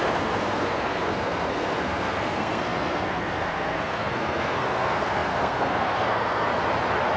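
Steady roar of freeway traffic passing below, an even rushing noise with no distinct vehicles standing out.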